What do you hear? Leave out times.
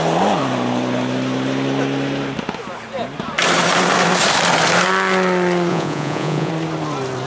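Rally car engine accelerating hard.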